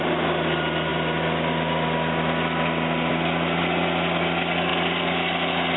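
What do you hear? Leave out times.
John Deere 322 garden tractor's three-cylinder gas engine running steadily.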